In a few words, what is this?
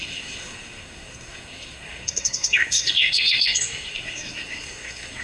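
songbird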